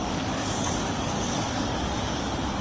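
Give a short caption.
Steady city street traffic noise from passing cars and a tram pulling away, with wind rumbling on the microphone.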